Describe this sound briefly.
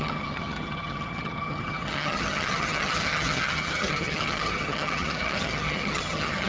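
Lego 7939 cargo train's Power Functions electric train motor whining steadily as the train runs over plastic track, with occasional clicks.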